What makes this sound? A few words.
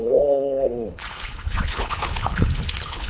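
fish splashing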